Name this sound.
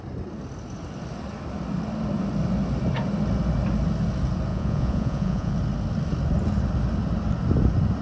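excavator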